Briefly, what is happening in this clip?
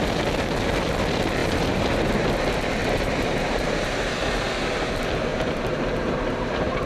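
Heard from inside a BMW's cabin on a race track at speed.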